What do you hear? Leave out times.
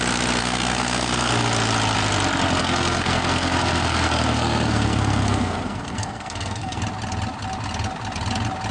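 American Legend Cub floatplane's piston engine and propeller running at idle, its engine speed dropping in steps.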